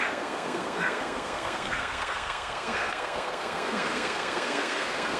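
River rapids rushing and splashing over rocks, heard right at the water's surface: a steady, even rush of whitewater.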